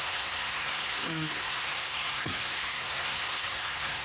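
Water spinach stalks with potato and eggplant pieces sizzling steadily in hot oil in a steel kadai as a metal spatula turns them, with a single light knock about two and a half seconds in.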